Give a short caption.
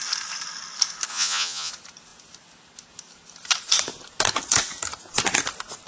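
Hard plastic toy figures being handled.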